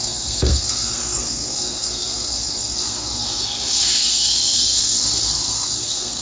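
A single low thump a little under half a second in, then a hiss that starts suddenly about three and a half seconds in and fades away over about two seconds.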